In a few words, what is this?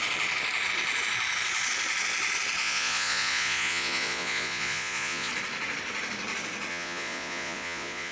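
model train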